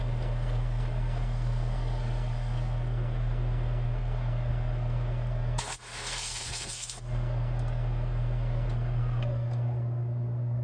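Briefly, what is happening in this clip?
Metal lathe running, turning the outside diameter of a clamped stack of thin washer stock, with a steady motor hum.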